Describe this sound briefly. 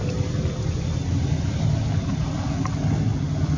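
Steady low engine hum, with a few sharp clicks.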